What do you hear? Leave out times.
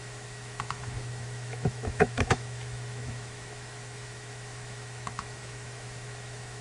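Computer keyboard typing in short bursts.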